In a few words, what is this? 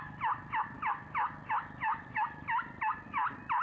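turkey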